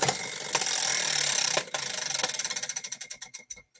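Tabletop prize wheel spinning, its rim pegs clicking past the pointer: a fast rattle at first that slows steadily into separate clicks and stops near the end as the wheel winds down.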